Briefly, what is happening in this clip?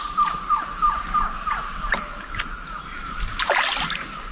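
Kayak paddling: water sloshing against a paddle and hull.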